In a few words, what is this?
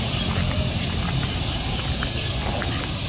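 rooster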